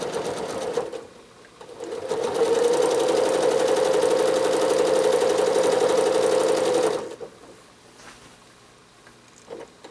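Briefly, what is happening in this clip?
Janome Horizon 7700 sewing machine stitching free-motion quilting, running in four spells with short stops between them; the long middle spell is a little quieter.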